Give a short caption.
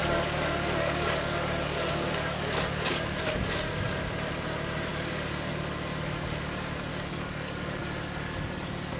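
John Deere 1026R sub-compact tractor's three-cylinder diesel engine running steadily while it pulls an arena groomer through sand.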